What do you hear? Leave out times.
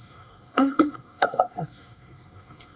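Plastic bottle of gear oil being squeezed and shifted in the hand as it empties into an excavator's final drive.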